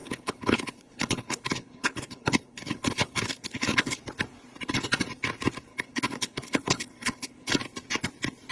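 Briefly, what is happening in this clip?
Corn kernels popping in an electric stirring popcorn maker under its clear plastic dome lid.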